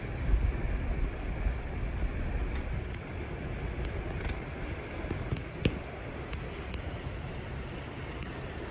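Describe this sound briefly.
Steady rush of river current running over a shallow gravel riffle, with wind rumbling on the microphone in gusts.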